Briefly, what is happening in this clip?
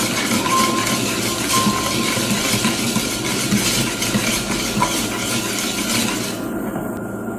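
Wire balloon whisk beating egg yolks, custard powder and sugar in a bowl.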